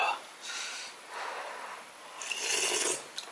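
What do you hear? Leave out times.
A person blowing hard to cool a spoonful of piping-hot dumpling casserole.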